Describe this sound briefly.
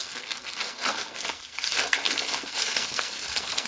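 Cellophane bag crinkling and cardboard box scraping as a bagged chocolate Easter egg is worked out of its box, a continuous irregular crackle.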